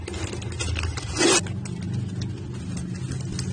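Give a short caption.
Cardboard packaging and AAA batteries being handled: rustling and scraping of cardboard with scattered small clicks.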